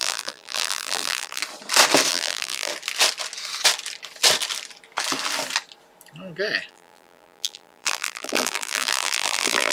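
Clear plastic packaging bag crinkling and crackling as it is handled and pulled open, in a run of sharp rustles. The sounds stop for about two seconds near the middle, then start again.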